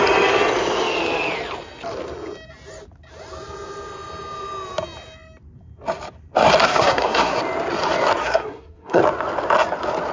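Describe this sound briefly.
Electric drive motors and gear trains of RC tracked skid steer loaders whining, the pitch gliding up and down.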